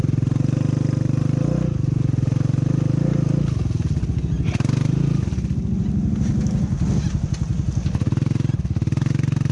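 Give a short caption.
Honda Rubicon ATV's single-cylinder engine running under load while riding through mud ruts.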